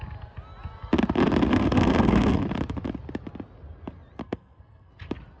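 Aerial fireworks shells bursting. About a second in comes a loud, dense rush of bangs and crackling that lasts under two seconds, followed by a few separate sharp cracks.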